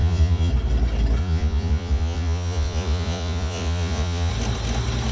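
1956 Facel Vega's V8 idling just after a cold start, with an even, pulsing beat; it is a little louder for the first couple of seconds, then settles.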